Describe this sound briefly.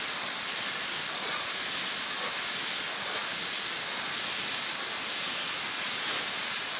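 Soda-blasting nozzle hissing steadily as compressed air drives sodium bicarbonate media against a stainless steel heat exchanger plate, stripping the scale from its ridges.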